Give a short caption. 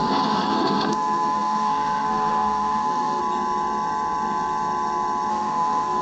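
Rain pattering on an eagle-nest camera and its microphone during a thunderstorm: a dense crackle over a steady electrical whine from the camera's audio.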